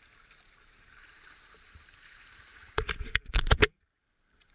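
Rapids rushing past a kayak, heard from the paddler's helmet camera. About three seconds in comes a burst of loud knocks and thumps lasting under a second, then the sound cuts out completely for about half a second.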